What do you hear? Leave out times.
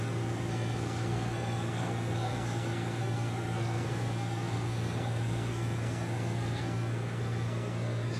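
Vehicle ferry's diesel engine running steadily while under way, an even low drone.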